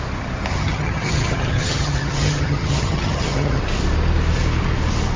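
Low steady rumble of a nearby motor vehicle engine, with soft regular footsteps about twice a second.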